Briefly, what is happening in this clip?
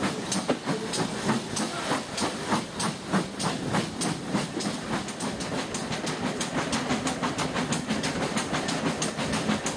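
Steam-hauled train heard from an open carriage window: the locomotive working ahead with a continuous run of short knocks, and the coaches' wheels clicking over the rail joints.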